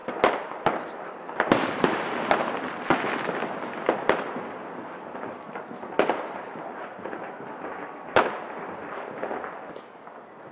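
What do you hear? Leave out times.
Fireworks and firecrackers going off: many irregular sharp bangs, some louder and some fainter.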